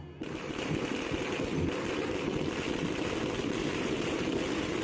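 A long string of firecrackers laid on the ground going off in a rapid, continuous chain of bangs, starting suddenly about half a second in.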